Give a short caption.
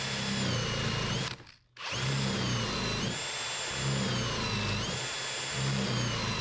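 Cordless drill boring a 35 mm hinge cup hole into a wooden cabinet door, plunged in and out repeatedly.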